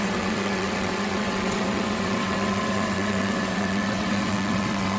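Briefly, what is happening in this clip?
Electromagnetic ballasts of vintage SCAE pedestrian traffic-light lanterns humming on mains power while the lamps are lit.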